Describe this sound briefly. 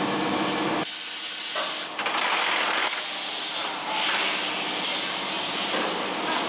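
Plastic vacuum forming machine running: a steady mechanical hum with repeated hisses of compressed air from its pneumatic cylinders.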